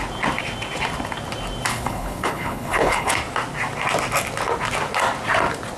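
Hands working a plastic phone charger out of its tight cardboard compartment in a phone box: irregular clicks, taps and scrapes of plastic against cardboard.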